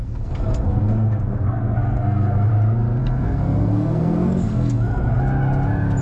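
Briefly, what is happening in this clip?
Subaru Impreza's flat-four boxer engine heard from inside the cabin at racing pace, its note climbing and falling again and again through gear changes and corners.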